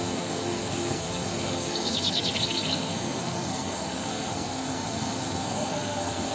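Steady rushing of a stream cascading over flat rock slabs. About two seconds in, a bird gives a quick run of high chirps lasting about a second.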